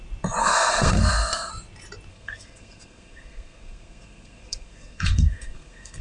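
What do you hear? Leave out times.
Handling sounds of a Redmi Note 9 Pro on a silicone repair mat.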